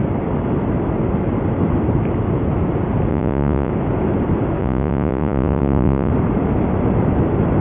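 Steady wind rush and road noise on the microphone while riding a Honda Forza 300 scooter at a constant cruising speed, with no change in throttle.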